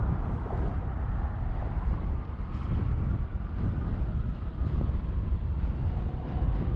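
Subway train running on the elevated BMT Astoria Line: a loud, steady low rumble with a faint whine that rises and falls in pitch.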